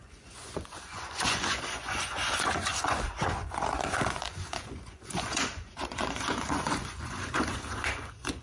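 Pages of a paper picture book being turned and handled: irregular paper rustling with short clicks, one sharper snap about five and a half seconds in.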